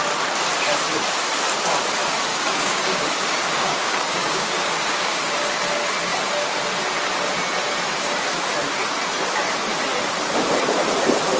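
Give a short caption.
Rain falling steadily, an even hiss throughout.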